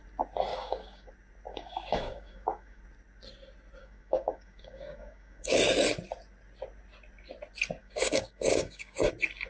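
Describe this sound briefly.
A person slurping and chewing spicy instant cup noodles, with chopsticks knocking and scraping in the paper cup.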